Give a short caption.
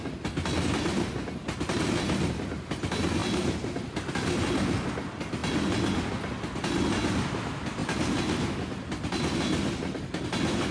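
Freight train cars, mostly tank cars, rolling past with a steady heavy rumble.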